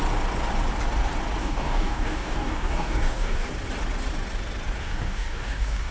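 Steady low engine and road rumble heard from inside a truck's cab while driving, with a brief click right at the start.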